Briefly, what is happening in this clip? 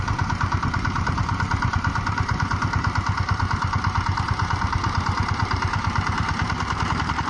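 VST 135 DI Ultra power tiller's single-cylinder diesel engine running steadily under load with a rapid, even chugging as it tills wet paddy ground.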